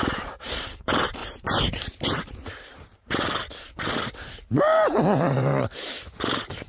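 A man's short, gasping breaths and exhalations, with one drawn-out groan that rises and falls in pitch about four and a half seconds in.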